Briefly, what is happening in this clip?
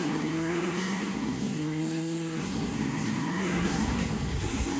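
Husqvarna 545RX two-stroke brushcutter running near full throttle while cutting grass.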